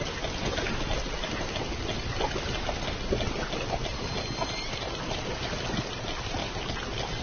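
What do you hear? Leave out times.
Underwater hydrophone audio of southern resident killer whales (J Pod).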